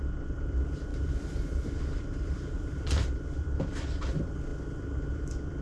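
Steady low hum of a small room's ventilation, with a few short clicks and knocks about two and a half to four seconds in, the first the loudest.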